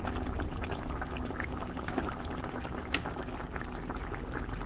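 Fish soup simmering in a pan over a gas burner, bubbling with a steady stream of small pops and crackles, and one sharper click about three seconds in.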